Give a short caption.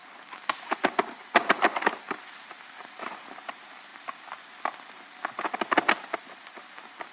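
Two fighting cocks scuffling in the pit.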